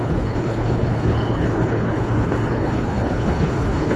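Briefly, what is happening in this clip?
Interior of an R160A subway car running along the line: steady rumble of the wheels on the rails, with a low hum that fades in and out.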